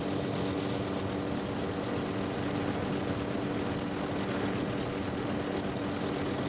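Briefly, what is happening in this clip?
Helicopter engine and rotor noise heard from inside the cabin in flight: a steady drone with several held tones over a constant hiss.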